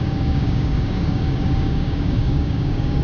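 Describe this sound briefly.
Steady roar inside the cabin of a Boeing 777-200ER during descent: its Pratt & Whitney PW4090 engines and the rush of air.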